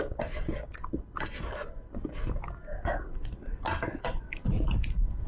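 Close-miked mouth sounds of eating noodles: a slurp at the start, then irregular wet chewing and smacking.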